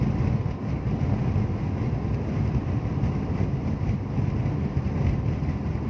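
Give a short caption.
Steady road noise inside a car cruising on an expressway, with tyre and engine noise running evenly throughout.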